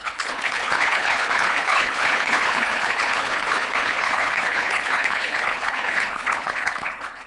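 Audience applauding: many hands clapping in a dense patter that starts at once and fades near the end.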